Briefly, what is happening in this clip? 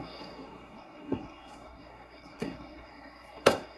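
Five sharp clicks and knocks close by.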